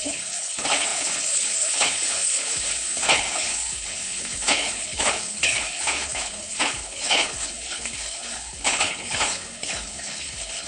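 A wooden spatula scrapes and stirs peas, capsicum and ground spices around a metal karahi while they fry and sizzle in hot oil. The scrapes are irregular, about once a second, over a steady sizzle.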